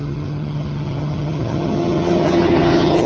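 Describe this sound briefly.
Vintage race cars driving past one after another, about five passes. Each engine swells as the car approaches and drops in pitch as it goes by.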